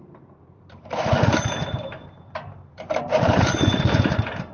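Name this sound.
small engine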